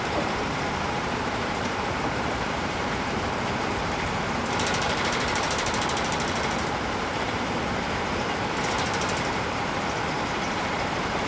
Málkov, Czech Republic - Nástup mine - Conveyer belt
The sound at the start of the coal's long (sometimes kilometers) conveyer belt journey to the grinding plant. Here the lumps are crushed to a uniform 6cm size appropriate for burning in power stations